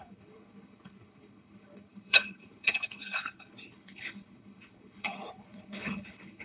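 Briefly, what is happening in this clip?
Scattered clicks, taps and scrapes of a metal spatula against a ceramic casserole dish and a metal baking tray as vegetables are served out.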